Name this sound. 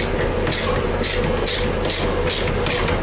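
hand tool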